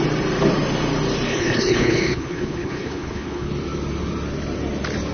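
Small pickup truck's engine idling steadily; a higher hiss over it cuts off about two seconds in.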